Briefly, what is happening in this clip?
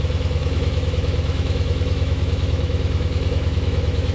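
Grove mobile crane's propane-fuelled Onan engine idling steadily.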